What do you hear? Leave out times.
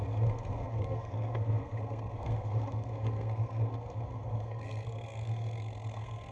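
Bicycle on the move: a steady low rumble, with a few sharp clicks and knocks from the bike.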